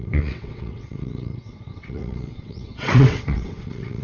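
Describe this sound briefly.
A domestic cat purring while held in someone's arms, a faint steady pulsing rumble.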